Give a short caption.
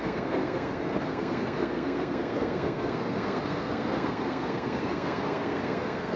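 Motorcycle riding at a steady cruising speed: even engine and road noise mixed with wind, unchanging throughout.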